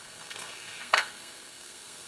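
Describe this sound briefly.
Semolina pancakes frying in oil in a pan, a steady sizzle.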